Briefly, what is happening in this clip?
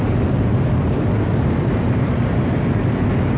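Steady, loud low rumble of a cargo ship under way at slow speed while berthing: its engine running, with wind buffeting the microphone on the open deck.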